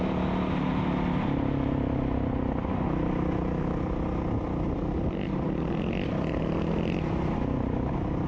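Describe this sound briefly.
Dirt bike engine running steadily at cruising speed, heard from on the bike with wind rush on the microphone.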